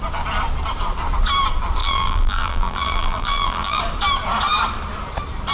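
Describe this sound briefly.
Many birds calling in quick succession, short repeated calls, some overlapping, over a steady low rumble.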